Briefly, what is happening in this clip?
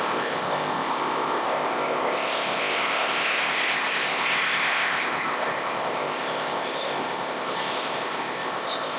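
Steady whirring drone of running heavy machine-tool machinery.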